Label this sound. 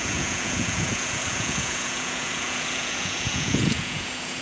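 freight train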